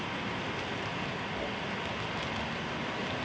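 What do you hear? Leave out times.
Model railway train running along the track, a steady rolling rumble of wheels on rail with a faint motor whine.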